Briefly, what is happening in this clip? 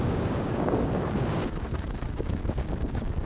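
Wind buffeting the microphone.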